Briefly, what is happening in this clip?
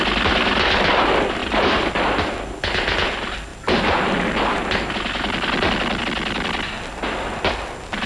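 Gunfire in quick, irregular bursts, many shots close together.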